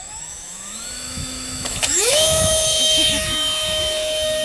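Radio-controlled model airplane's motor spooling up: a sharp click about two seconds in, then a whine that climbs quickly in pitch and holds a steady high tone with a rushing hiss as the plane launches and climbs.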